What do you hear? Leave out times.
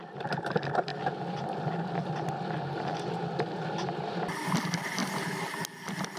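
Mountain bike descending a dry, loose dirt trail, heard from a camera mounted on the bike: tyres rolling and scraping over dirt with a steady rattle, broken by sharp knocks over bumps and roots.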